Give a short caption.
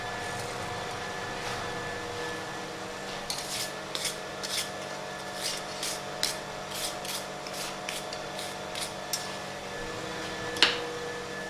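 Coal forge blower running with a steady hum and rush of air.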